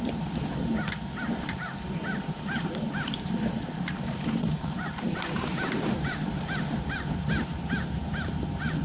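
A faint bird calling over and over: a steady series of short rising-and-falling notes, about three a second. Scattered faint clicks run alongside, with one sharper knock about halfway through.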